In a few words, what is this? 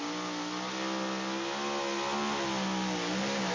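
truck engine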